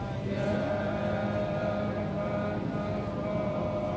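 Chanting voices holding one long note that wavers slightly in pitch, over a steady low drone.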